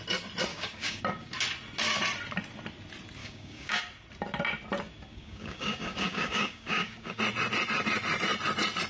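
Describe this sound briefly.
A hand tool working hard wood in quick, repeated rubbing strokes, in three spells with short pauses between them.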